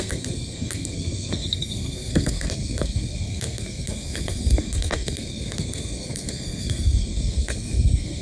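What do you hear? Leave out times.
Crickets and other night insects chirping steadily, with irregular sharp crackles and pops from split firewood burning in a fire pit.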